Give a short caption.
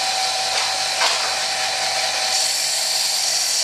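Small stationary belt sander running.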